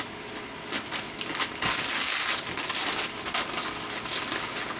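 Clear plastic baggie crinkling as it is handled and pressed down, with a louder rustle about two seconds in.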